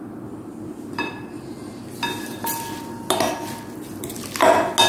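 Wooden salad spoon and fork knocking against a white ceramic bowl while tossing salad. Each knock makes the bowl ring briefly. There are about six knocks, spread unevenly, and the two loudest come close together near the end.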